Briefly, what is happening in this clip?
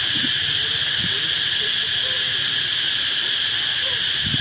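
A steady, high-pitched insect chorus that drones on without a break, with faint soft splashes now and then as monkeys swim in the pool.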